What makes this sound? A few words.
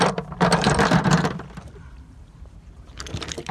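oyster shells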